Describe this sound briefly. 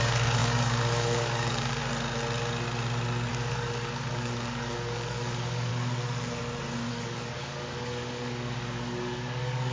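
Toro Grandstand stand-on mower's engine running under load as it mows wet grass on a hillside.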